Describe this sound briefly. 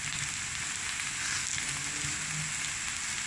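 Takoyaki batter sizzling and crackling in the wells of a takoyaki pan: a steady frying hiss scattered with small pops.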